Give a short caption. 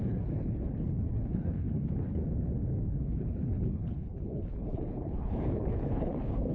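Wind from a paraglider's flight rushing over a selfie-stick camera's microphone.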